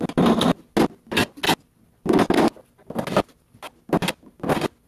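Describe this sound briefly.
Irregular run of short scrapes and knocks from hands working on the laminated panels of a desk cabinet being assembled.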